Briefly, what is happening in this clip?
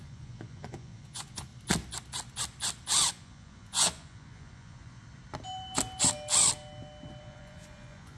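Phillips screws being backed out of a generator's plastic side panel with a screwdriver: a run of sharp clicks and taps.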